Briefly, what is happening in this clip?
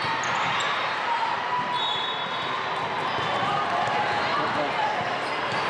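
Busy indoor volleyball court in a large echoing hall: a steady babble of players' and spectators' voices, with sneakers squeaking on the court surface and the sharp smacks of a volleyball being hit during a rally.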